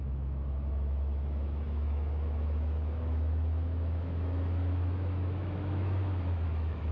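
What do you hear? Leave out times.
Car driving on city streets: a steady low rumble of engine, tyre and wind noise.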